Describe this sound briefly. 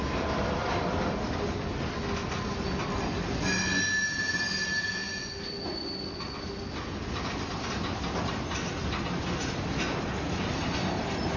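Freight train cars (covered hoppers and a tank car) rolling past: a steady noise of steel wheels running on rail.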